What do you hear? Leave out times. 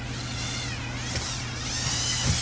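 Electric motors and plastic gear train of a Mould King 17010 remote-control brick dump truck whining as it reverses down a slope.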